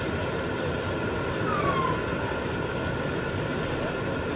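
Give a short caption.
Steady hiss of steam from LNER locomotive No. 61994 'The Great Marquess' standing and simmering.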